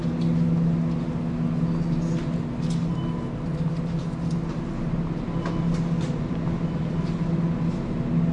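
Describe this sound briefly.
Low, continuous rumble and hum heard while walking through a supermarket.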